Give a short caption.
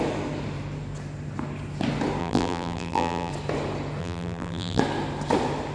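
Tennis rally.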